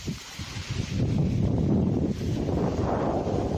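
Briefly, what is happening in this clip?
Wind buffeting the microphone over small sea waves washing onto the beach.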